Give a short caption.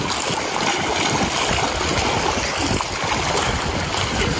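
Sea waves washing and splashing against shore rocks, with wind buffeting the microphone.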